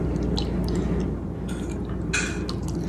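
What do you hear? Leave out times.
A person chewing food close to the microphone.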